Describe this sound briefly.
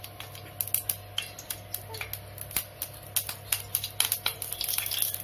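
Mustard oil heating in a pan on a gas stove: scattered small crackles and clicks over a steady low hum.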